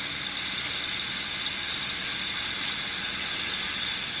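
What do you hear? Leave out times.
P-51D Mustang's Packard Merlin V-12 engine running steadily in flight, heard from inside the cockpit.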